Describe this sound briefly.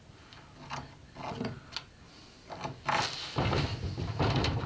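Wooden-framed glass sliding door rattling and knocking in its frame as a baby grips, pulls and mouths it. The clicks and taps come in irregular clusters with quiet gaps between.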